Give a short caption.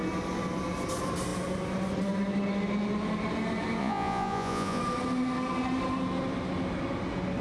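Melbourne Metro suburban electric trains running through a station.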